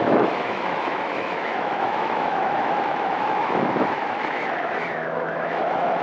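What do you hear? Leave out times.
Motor scooter engine running steadily under way, mixed with wind rushing over the microphone.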